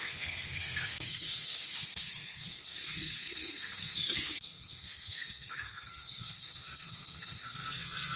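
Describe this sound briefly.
Outdoor wildlife ambience.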